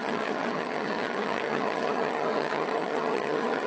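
A Gauge 1 model freight train, hauled by a model steam locomotive, rolling past close by: a steady clatter of wagon wheels on the track, with a faint steady hum underneath.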